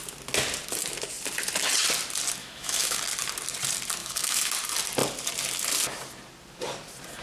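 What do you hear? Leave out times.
Clear plastic shrink-wrap being torn and peeled off a cardboard box, crinkling and crackling in irregular bursts, with a few sharp clicks.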